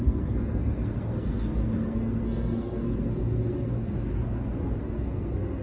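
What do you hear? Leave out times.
Steady low rumble.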